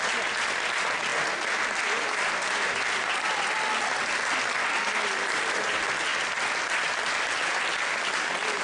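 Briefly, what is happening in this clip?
Concert audience applauding steadily.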